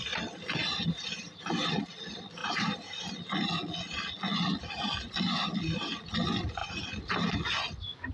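Hand milking into a steel bucket: rhythmic squirts of milk hissing into the bucket, about one a second, easing off near the end.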